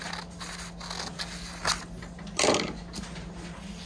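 Scissors cutting across a paper skirt pattern at the hip line: soft cutting and paper rustle, with two louder sharp snips a little after halfway, about two-thirds of a second apart, the second the loudest.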